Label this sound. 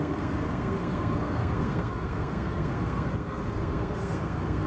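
car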